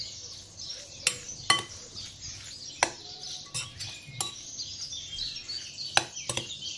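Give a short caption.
Metal fork stirring and tossing grated beetroot salad in a glass bowl, clinking against the glass many times at irregular intervals. Steady chirping of many small birds runs underneath.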